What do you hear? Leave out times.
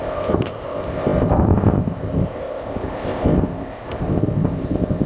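A 15-car JR East E231 series electric train passing through the station at speed without stopping: rumbling, with repeated clacks of the wheels over the rail joints and a steady faint tone.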